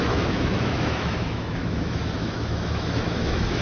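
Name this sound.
ocean waves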